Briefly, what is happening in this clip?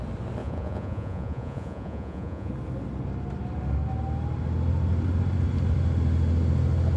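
A 2007 MCI D4500CL coach's Caterpillar C13 ACERT diesel engine, heard from inside the bus, running steadily.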